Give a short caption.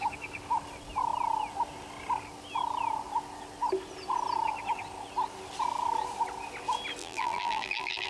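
Outdoor animal calls.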